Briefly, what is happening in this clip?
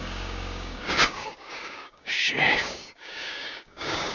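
BMW R 1250 GS Adventure's boxer-twin engine, fitted with an Akrapovic exhaust, running at low revs. It cuts out several times and is restarted each time: the rider is stalling it in water while trying to find the clutch's bite point.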